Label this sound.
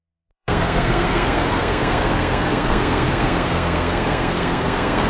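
barn ambience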